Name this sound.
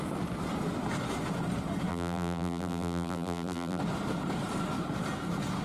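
steam train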